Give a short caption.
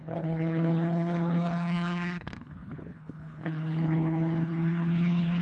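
Rally cars driven hard on a tarmac stage, one after another, their engines held at high revs with gear changes and brief lifts off the throttle.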